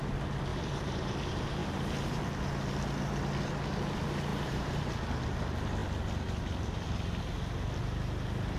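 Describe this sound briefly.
Small motorcycle engine running steadily under way, its note shifting a little with speed, mixed with wind noise on the microphone.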